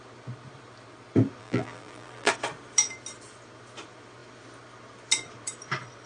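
Metal spoon clinking and knocking against ceramic bowls and a plate while scooping food and broth: about ten separate clinks, some ringing briefly. A faint steady low hum runs underneath.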